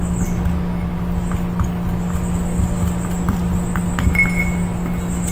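A thin wooden stick stirring and scraping inside a small glass cup of liquid: faint clinks and scrapes, with a few sharper ticks about four seconds in. A faint high squeak runs through the background in the second half.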